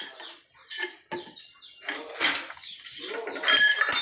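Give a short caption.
Irregular sharp metallic knocks and clinks, some ringing briefly, from tools striking and handling the steel parts of a car ball joint as it is pressed and assembled.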